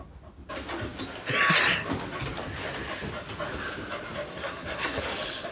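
Dog panting, with a short, loud rushing noise about one and a half seconds in.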